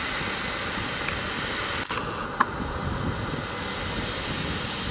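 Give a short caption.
Airbus A220-300's Pratt & Whitney PW1500G geared turbofans running at low taxi power, a steady jet hiss with a faint whine, as the airliner taxis past and turns away. Uneven low rumbling of wind on the microphone swells and dips over it.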